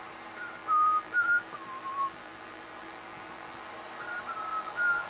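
A person whistling a short tune in two phrases of a few notes each, the first about half a second in and the second near the end, over a steady hiss and faint hum.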